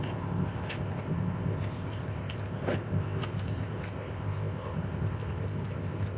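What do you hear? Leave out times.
Close-up eating sounds: wet chewing and slurping of bakso meatball soup with spinach, with a few short clicks.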